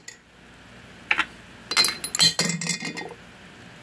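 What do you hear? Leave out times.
Brass .30-06 rifle casings dropped one at a time into a glass growler of acid cleaning solution.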